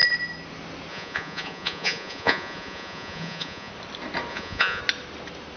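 Steel press parts clinking and knocking as a steel spacer sleeve and an old wheel bearing are handled and lifted off a hydraulic press. There are about a dozen sharp metal clinks, a few ringing briefly, with the loudest knock about two seconds in.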